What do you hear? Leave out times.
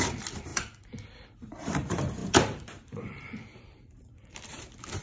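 A cardboard shipping box being handled and opened: irregular scraping and rustling of cardboard and tape, with a few sharp knocks.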